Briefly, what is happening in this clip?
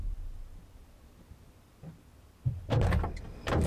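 A heavy low thump.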